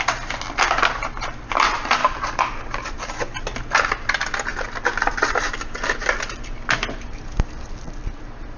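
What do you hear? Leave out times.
A Hot Wheels blister card being opened: the stiff plastic blister crackling and the cardboard tearing, in a run of sharp clicks and crinkles.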